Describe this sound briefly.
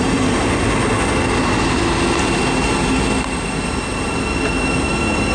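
Thameslink Class 700 (Siemens Desiro City) electric multiple unit pulling into the station and slowing, with steady high whining and squealing tones over its running noise that fade away as it slows.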